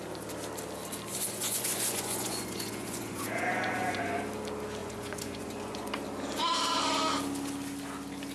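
Sheep bleating twice: a short bleat about three and a half seconds in and a louder one near seven seconds, over a steady low hum.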